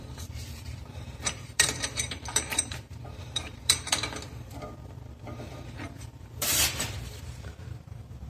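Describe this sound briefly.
A metal hand tool clinks, clicks and scrapes against the chrome angle valve and the brass nut of a braided flexible hose as the connection is tightened. The clicks come in scattered clusters.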